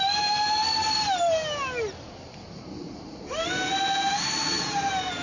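Twin electric ducted fans of a model Su-35 jet whining. The pitch falls away as the throttle is pulled back, goes quiet for about a second and a half, then climbs again as the fans spool back up and hold a steady whine.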